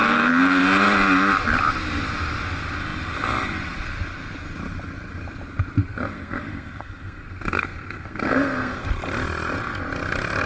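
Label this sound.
dirt bike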